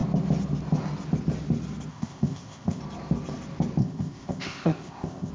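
Marker pen writing on a whiteboard: a faint run of short, irregular strokes and taps as a line of an equation is written out.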